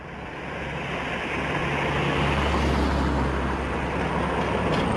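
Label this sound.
military vehicle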